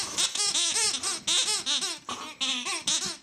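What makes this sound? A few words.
squeaky toy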